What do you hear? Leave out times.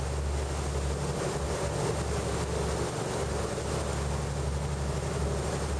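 Motorboat engine running at a steady cruising drone, with the rush of its wake water along the hull.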